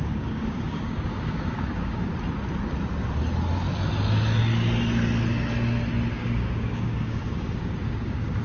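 Street traffic with a steady low rumble; a motor vehicle passes close about halfway through, its engine hum swelling and then fading.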